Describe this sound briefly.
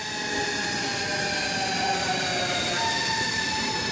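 ES2G Lastochka electric train pulling in and braking: its traction drive whines in several tones that fall in pitch together as it slows, over a rising rumble of the passing cars.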